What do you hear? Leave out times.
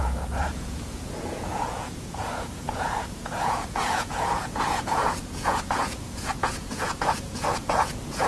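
Paintbrush dabbing and stroking paint onto a canvas.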